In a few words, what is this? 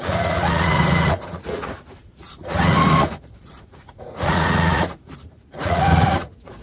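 sewing machine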